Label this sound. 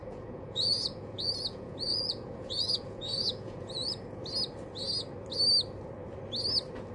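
baby pigeon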